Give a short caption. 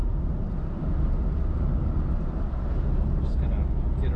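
Classic Mini Balmoral Edition on the move, heard from inside the cabin: its engine and road noise make a steady low drone with no change in pace.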